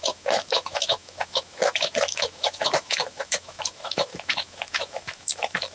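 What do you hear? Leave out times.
Close-miked chewing of a soft bread-roll sandwich with ham: steady wet mouth clicks and smacks.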